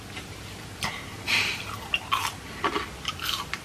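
Biting into and chewing a piece of chicharrón (fried pork) with irregular crunches. The loudest crunch comes about one and a half seconds in.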